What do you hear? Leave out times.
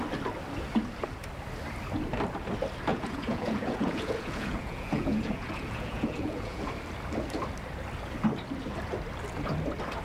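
Wind buffeting the microphone while choppy water slaps against the hull of a small aluminium boat, with scattered small knocks throughout.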